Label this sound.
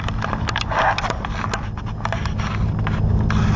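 camera handling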